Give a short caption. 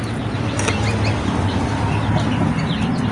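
Goslings and ducklings peeping.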